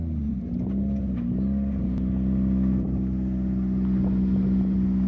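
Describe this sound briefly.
Ford Fiesta R5 rally car's turbocharged four-cylinder engine idling steadily.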